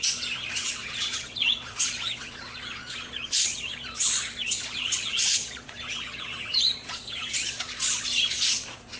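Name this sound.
budgie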